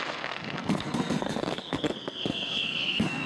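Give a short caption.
Aerial fireworks going off.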